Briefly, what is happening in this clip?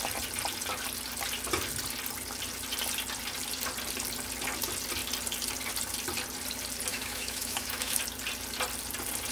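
A spatula stirring thick grits in a stainless-steel saucepan, giving small scrapes and clicks over a steady rushing hiss with a low hum underneath.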